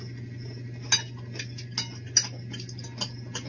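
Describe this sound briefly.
Spoons and forks clinking and scraping against plates during a meal: scattered sharp clinks, a few of them louder, over a steady low hum.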